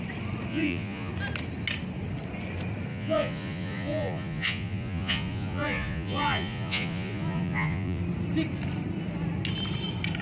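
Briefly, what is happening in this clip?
Rattan Arnis sticks clacking against each other in a partner striking drill.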